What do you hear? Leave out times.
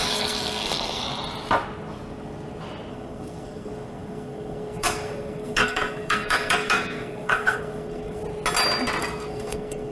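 Angle grinder with a wire wheel running steadily against welded steel, brushing the finished welds clean.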